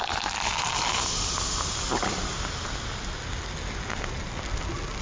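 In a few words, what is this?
soda fizz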